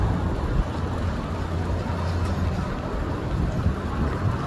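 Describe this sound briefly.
Gusty wind blowing and buffeting the microphone: a steady rush with low rumbling swells as the gusts hit.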